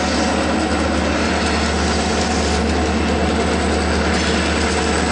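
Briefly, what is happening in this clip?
EMD diesel locomotives of an approaching freight train running in the distance: a steady drone made of several engine tones under a hiss.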